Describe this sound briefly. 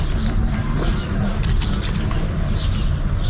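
Garden ambience while walking on stone paving: a steady low rumble with footsteps, and small birds chirping in short repeated calls in the trees.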